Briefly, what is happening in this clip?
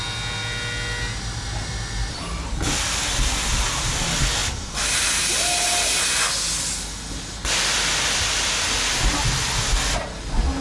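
CNC machining centre's spindle running a small deburring cutter at 7,200 rpm along aluminium edges: a steady machine whine with several pitched tones over a low hum.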